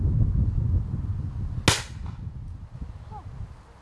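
A single shotgun shot from an over-and-under shotgun, about two seconds in, over a low rumble.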